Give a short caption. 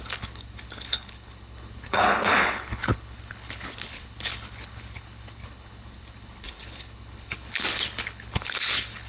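Glitter slime being scraped out of plastic dishes into a glass dish and handled: about five separate short bursts of crinkly scraping with light clicks against dish and glass.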